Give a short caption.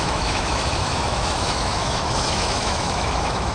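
Camping stove burner hissing steadily under a pan while food in it is stirred with a utensil.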